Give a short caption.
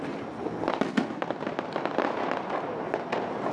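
Aerial firework shells bursting overhead.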